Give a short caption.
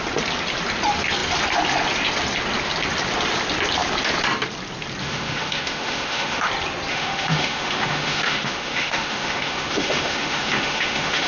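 Steady rain falling, with a few sharp knocks scattered through.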